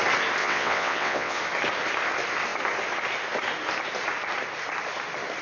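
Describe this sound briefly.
Audience applauding steadily.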